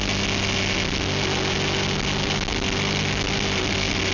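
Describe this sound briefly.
Motorcycle engine running steadily under way, over a constant rush of noise.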